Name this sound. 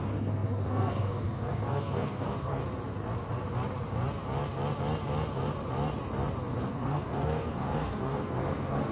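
brush cutter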